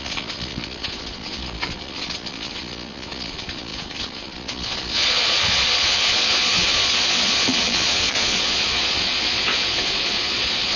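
Fried rice sizzling quietly in a nonstick frying pan, then, about halfway through, cooking sake splashed in from a measuring spoon makes the sizzle jump suddenly louder and hissier before it slowly eases off. A few sharp clicks sound over the sizzle.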